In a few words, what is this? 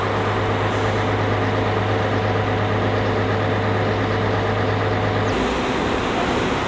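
road traffic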